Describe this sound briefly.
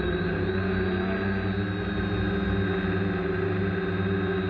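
Quadcopter's electric motors and propellers whirring steadily in flight, the pitch of the whine dipping and shifting a few times as the throttle changes.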